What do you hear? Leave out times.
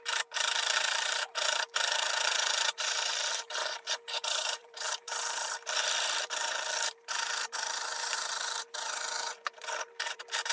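Jeweler's saw cutting a piece of brass sheet by hand on a bench pin: faint, rasping saw strokes repeated over and over, broken by many brief pauses.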